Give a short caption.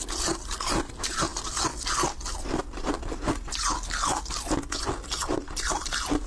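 Thin balloon ice being bitten and chewed: a dense, continuous run of crisp cracking and crunching.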